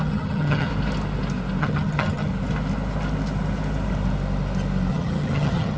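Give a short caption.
JCB backhoe loader's diesel engine working under load, its pitch rising and falling as the revs change.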